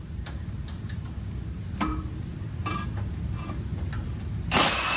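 Scattered light metallic clicks and taps of a tool working on the bump-stop bolts. Near the end comes a short burst of a cordless impact wrench spinning a bolt out.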